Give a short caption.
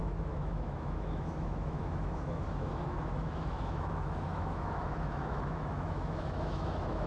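A heavy truck's diesel engine idling steadily, a low, even hum.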